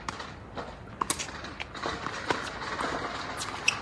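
Tennis rally on a hard court: sharp pops of rackets striking the ball and the ball bouncing, the loudest three about a second and a quarter apart, with lighter taps of players' footsteps between them.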